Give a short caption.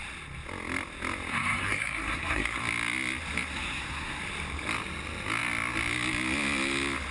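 Dirt bike engine heard from on the bike, revving up and dropping back again and again as the rider accelerates, shifts and rolls off around a motocross track.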